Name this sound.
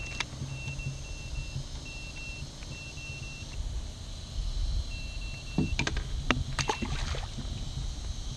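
fish finder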